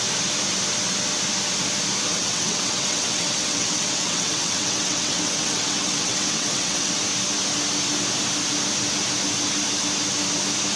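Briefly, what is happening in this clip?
Aluminium coil processing line running, metal strip feeding through its rollers onto a recoiler.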